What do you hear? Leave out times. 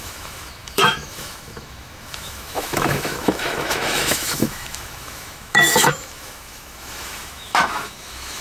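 Camping cook-set cups and pot being handled out of a hard case: light clicks and rustling.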